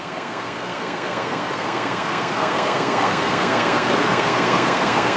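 Steady rushing hiss of running water that grows gradually louder.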